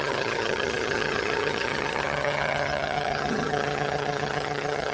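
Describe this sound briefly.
Ford Transit 2.4 turbo-diesel engine (FXFA) running.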